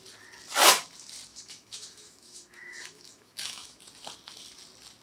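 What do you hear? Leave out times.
Shipping package being unfolded and torn open by hand: rustling and crinkling with several short, sharp tearing sounds.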